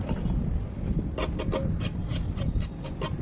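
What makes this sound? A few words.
trowel scraping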